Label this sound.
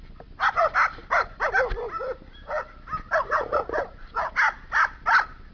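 dog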